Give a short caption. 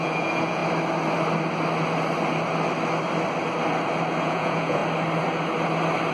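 Steady drone of running factory machinery, with a low hum held at one pitch under a constant mechanical noise.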